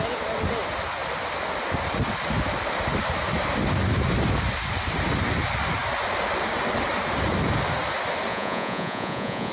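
Heavy rain falling on a corrugated metal roof: a loud, dense, steady hiss, with irregular gusts of wind rumbling on the microphone.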